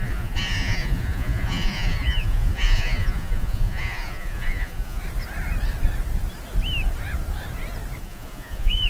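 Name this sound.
birds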